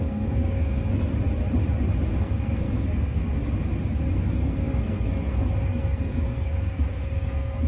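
Schoma maintenance locomotive running along the track, heard from on board: a loud, steady low rumble with a steady hum above it.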